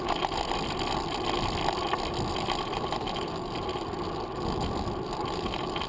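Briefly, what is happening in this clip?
Wind rush and rolling tyre-and-road rumble from a mountain bike riding on a paved trail, picked up by a handlebar-mounted camera.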